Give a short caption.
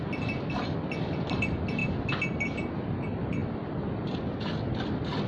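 Hand milking of a Friesian cross cow.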